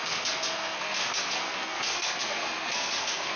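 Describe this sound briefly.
Several vertical snack pouch packing machines running together.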